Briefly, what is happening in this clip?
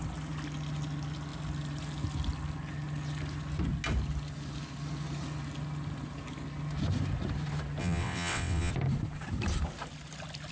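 Crab pot being hauled up by its rope alongside a boat, with several sharp knocks against the boat.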